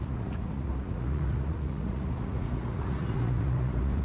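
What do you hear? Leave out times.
Street traffic: a motor vehicle's engine running close by.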